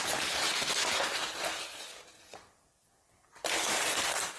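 Paper flour bag rustling and crinkling as flour is shaken out of it into a glass bowl, in two spells: a long one that fades away, then after a short pause a second, shorter one near the end.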